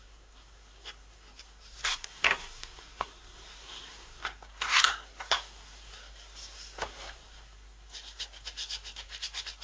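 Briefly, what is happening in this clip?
A thin round file scraping inside the bored tang hole of a masur birch knife handle. A few separate scrapes and knocks come first.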